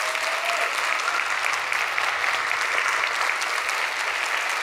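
A large audience applauding steadily, a sustained ovation at the close of a speech.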